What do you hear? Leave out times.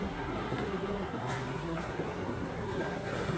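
Steady shopping-mall ambience: a constant wash of indistinct crowd voices and background noise, with a few faint clicks.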